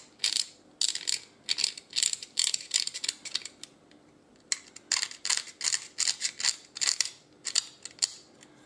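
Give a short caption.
Small hand-held carving blade scraping a tagua nut (vegetable ivory).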